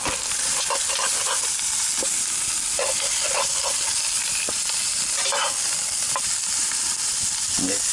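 Lamb shanks sizzling steadily as they brown in a hot cast-iron Dutch oven over coals, with no oil, in their own fat. Metal tongs click and scrape against the pot now and then as the shanks are turned.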